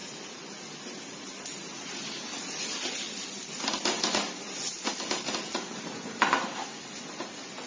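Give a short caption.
Oil sizzling under stuffed parathas shallow-frying on a non-stick tawa.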